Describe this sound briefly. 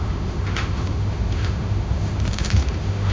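Kittens playing on a glass tabletop: scattered taps and clicks from paws and toys.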